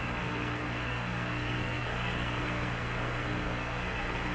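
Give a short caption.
Hiss and steady electrical hum of an open radio voice channel with no one talking.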